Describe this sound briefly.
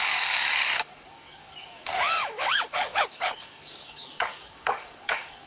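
A lyrebird mimicking power-tool sounds, chainsaw-like.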